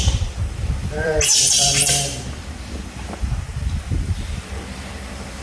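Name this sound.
monkey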